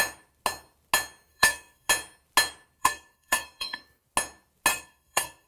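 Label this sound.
hammer on anvil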